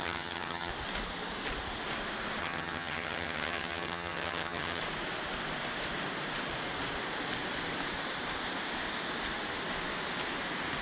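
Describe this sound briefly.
Steady rush of ocean surf breaking on rocks.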